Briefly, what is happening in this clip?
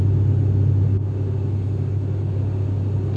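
Turboprop airliner's engine and propeller heard from inside the cabin in cruise.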